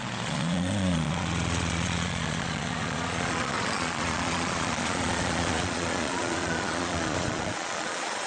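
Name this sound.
car engine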